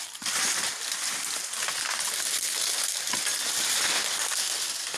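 Dry oil palm fronds and debris crackling and crunching: a dense run of small crackles and rustles that picks up about half a second in and keeps going.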